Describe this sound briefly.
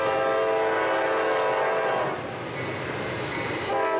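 Norfolk Southern diesel freight locomotive's air horn sounding the grade-crossing signal as the train approaches: two long blasts, a short one and a final long one, over the rumble of the engines.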